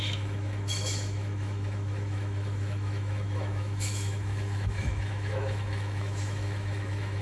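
Steady low mechanical hum, with a soft thump about four and a half seconds in.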